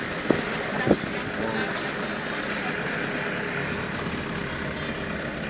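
Steady vehicle and street noise with two sharp knocks, about half a second and half a second in.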